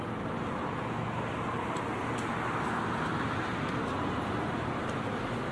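City street traffic: a steady hum of cars and tyres on the road, growing a little louder around the middle.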